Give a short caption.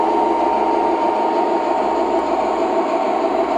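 O scale model train rolling along its track, a steady whirring rumble of wheels and motor with a constant thin whine running through it.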